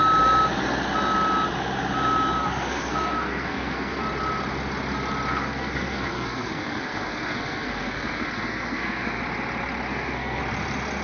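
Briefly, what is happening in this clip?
Caterpillar 906H compact wheel loader's diesel engine running steadily.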